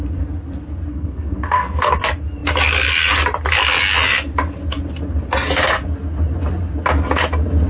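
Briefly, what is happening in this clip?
A hand-operated wand-making jig being worked.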